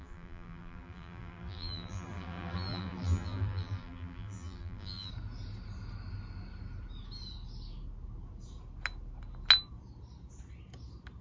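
Small birds chirping in the background in short, high, repeated calls, over quiet handling noise. Near the end come two sharp clicks, the second the loudest, as a variator slider is set into place on the aluminium plate of a scooter's CVT variator.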